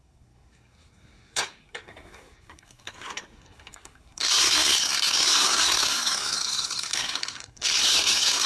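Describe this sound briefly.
Hand-held electric drill running a step drill bit into a thick steel mower blade in three long stretches of drilling, its motor pitch rising and falling under load; the bit has too little bite to cut the thick blade steel.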